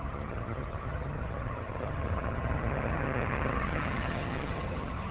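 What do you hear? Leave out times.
Street ambience with a motor vehicle passing close by.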